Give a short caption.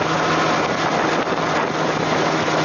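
Tohatsu outboard motor running steadily under way.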